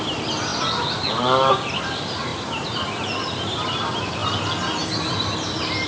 Early Morning on Lock Awe, UK - Black Islands
8 May 2022, 05:30